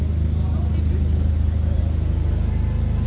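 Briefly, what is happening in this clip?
Busy downtown street traffic: car engines running and idling at an intersection, a steady low hum.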